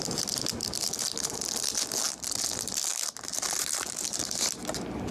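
Foil trading-card pack wrapper crinkling and tearing as it is opened by hand and the cards are pulled out; the crinkling stops about four and a half seconds in.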